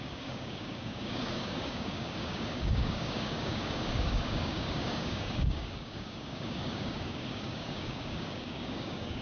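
Blizzard wind blowing steadily, growing stronger about one and a half seconds in, with gusts buffeting the microphone in low rumbles several times.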